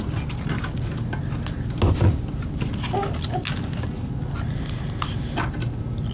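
A glass hot sauce bottle set down on the table with a single loud thud, among light clicks and rustles of handling food. Near the end come sharp crunches of a crisp tostada shell being bitten.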